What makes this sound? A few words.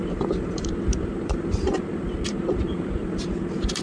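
Lego bricks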